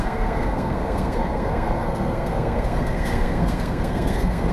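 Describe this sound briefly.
Running noise inside the saloon of a 2007 ADL Enviro 400 double-decker bus under way: its replacement engine drones steadily under road noise, with light clicks and rattles from the body.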